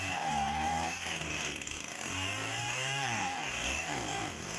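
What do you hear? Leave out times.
Maruyama BIG M 23cc two-stroke brush cutter engine running. It is blipped up and down a few times, settles lower.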